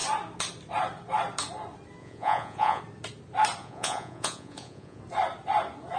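A dog barking over and over in short groups of two or three, with a few sharp taps mixed in.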